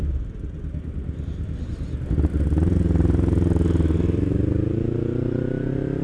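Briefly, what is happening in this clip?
Kawasaki Z250 parallel-twin with a Prospeed aftermarket exhaust idling.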